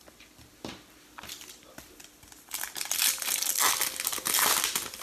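Silver foil wrapper of a baseball card pack being torn open and crinkled by hand, a burst of crinkling in the second half, after a light tap about half a second in.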